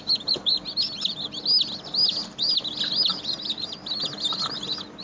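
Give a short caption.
Newly hatched chicken chicks peeping, many at once, a dense stream of short high-pitched chirps that swells and thins without stopping.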